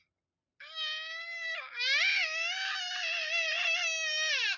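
A six-year-old girl's drawn-out whining cry in two long held stretches, the second about three seconds long with the pitch wavering up and down.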